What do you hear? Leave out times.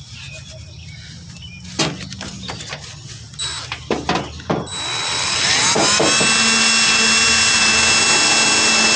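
DeWalt DCD771 cordless drill spinning a wire wheel brush on a battery cable terminal, cleaning the metal. A few knocks come first.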